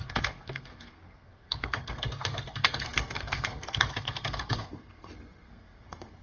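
Typing on a computer keyboard: a fast run of key clicks, a short pause, then a second longer run, followed by a couple of lone clicks near the end.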